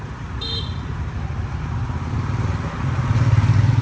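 Street traffic of motor scooters, with one scooter's engine growing louder as it passes close near the end. A short, high horn toot sounds about half a second in.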